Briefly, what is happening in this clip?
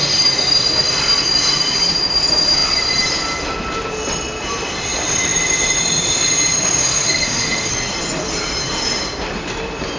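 Steel wheels of a Kawasaki R211A subway train squealing on the sharp curves of the yard track, several high squeal tones wavering and overlapping over the steady rumble of the rolling cars.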